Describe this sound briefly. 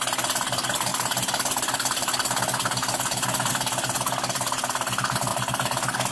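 Scroll saw running with its fine blade stroking rapidly up and down as it cuts intricate curves in thin plywood, a steady fast buzz.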